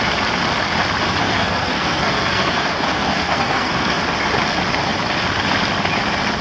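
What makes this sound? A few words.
ambient noise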